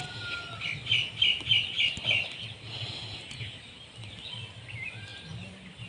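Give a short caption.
Bird calls.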